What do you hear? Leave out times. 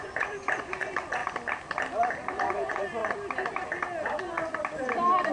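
Several voices of softball players calling and shouting over one another during a play.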